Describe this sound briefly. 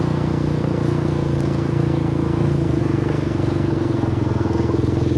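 Sport ATV (quad) engine running.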